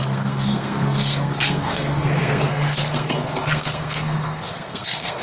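Small scissors snipping a slit into folded paper, with paper rustling: scattered sharp snips and rustles, the loudest near the end. A low steady hum runs underneath for the first four seconds or so.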